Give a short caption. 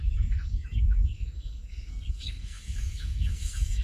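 Small birds chirping over a steady low rumble.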